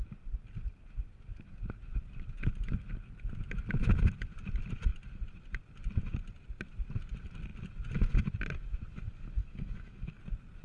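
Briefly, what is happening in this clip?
Mountain bike descending a dirt singletrack.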